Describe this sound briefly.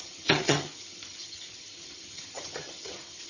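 Diced home-fry potatoes sizzling faintly in a stainless skillet.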